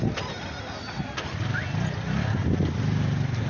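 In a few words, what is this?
motorcycle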